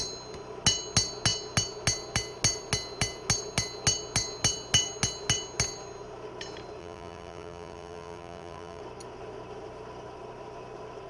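Hand hammer striking a hot hay rake tine spring-steel blade on an anvil: one blow, then a quick even run of about seventeen blows at roughly three a second, each with a bright metallic ring, stopping after about six seconds. A steady low hum continues underneath.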